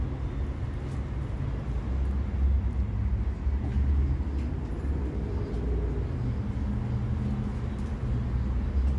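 Steady low engine rumble of road traffic.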